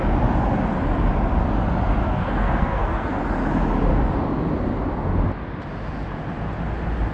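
Road traffic noise: cars driving past along a busy road, a steady rush of tyres and engines that drops somewhat quieter a little over two-thirds of the way through.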